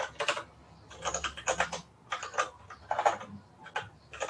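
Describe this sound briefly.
Typing on a computer keyboard: quick runs of keystrokes.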